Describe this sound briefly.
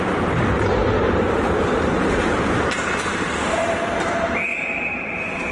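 Ice rink game ambience with a few sharp stick-and-puck clacks.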